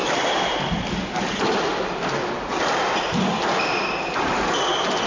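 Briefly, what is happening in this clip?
Squash rally: repeated sharp thuds of the ball off rackets and court walls, with short high squeaks of court shoes on the wooden floor, over steady background voices.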